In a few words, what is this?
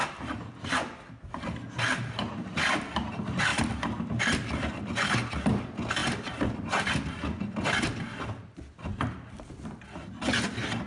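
hand plane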